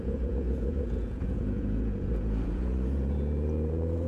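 Honda CBR1000RR Fireblade's inline-four engine running in gear at low revs, its pitch climbing steadily from about one and a half seconds in as the bike accelerates.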